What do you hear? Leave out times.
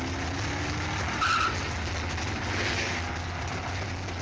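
Pickup truck launching at a drag strip and accelerating hard down the track, its engine pitch rising several times as it works up through the gears, over a steady low rumble.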